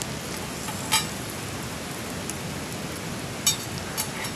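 Steady sizzling hiss of beef tongue and a fried egg frying in a skillet over a wood fire. A few short metallic clicks and clinks, about a second in and again near the end, as a metal lid is set on the pan and settled with tongs.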